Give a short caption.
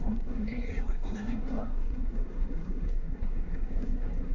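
Steady engine and road drone inside a moving bus, a continuous low hum.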